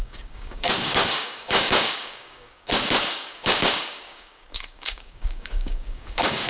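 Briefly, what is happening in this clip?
Grand Power X-Caliber 9mm pistol fired in quick pairs of shots, pair after pair with short pauses between them, as the shooter moves through a stage.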